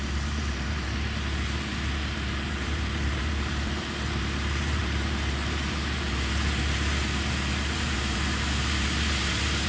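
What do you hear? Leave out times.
Massey Ferguson 385 tractor's four-cylinder diesel engine running steadily under load while pulling a tillage implement through dry soil, growing gradually louder as the tractor comes closer.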